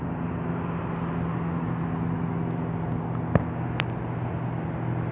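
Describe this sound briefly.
Low rumble and steady hum of a train still some distance off, growing slightly louder as it approaches.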